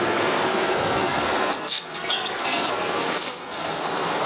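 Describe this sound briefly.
Steady rushing of river rapids, a loud even hiss.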